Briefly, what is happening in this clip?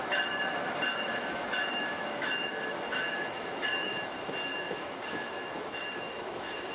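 Amtrak AEM-7 electric locomotive and its stainless-steel passenger cars passing on the adjacent track.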